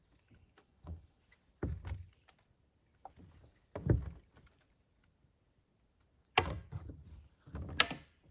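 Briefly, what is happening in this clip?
Irregular knocks and thumps of hard objects.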